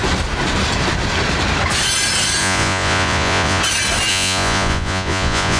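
Coal hopper cars of a long freight train rolling slowly past: a steady low rumble of steel wheels on rail, with a high-pitched wheel squeal from about one and a half to three and a half seconds in and a run of clicks as wheels pass over rail joints near the end.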